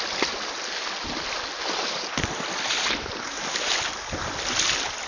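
Small stream running over rocks: a steady rushing of water that swells slightly now and then.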